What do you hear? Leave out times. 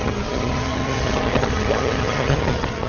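Small folding quadcopter drone hovering close by, its propellers whining in a stack of tones that rise and fall as it is brought down to a hand catch.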